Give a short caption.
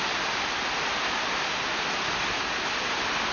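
Flash flood in a normally dry desert arroyo: fast, muddy floodwater roaring steadily down the channel.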